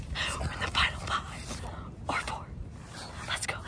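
Hushed whispering and breathy voices close to a phone microphone, over a low rumble of wind on the microphone.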